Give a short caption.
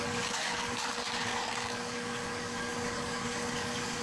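Chocolate chips rattling as they are scooped by hand from a plastic tub and scattered over cake batter.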